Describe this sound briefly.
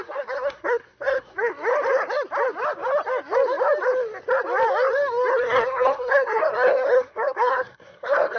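A pack of dogs barking and yipping together, many voices overlapping without pause, close to the microphone: the dogs are confronting and charging people.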